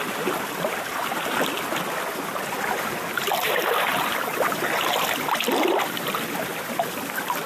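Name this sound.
bird, sea waves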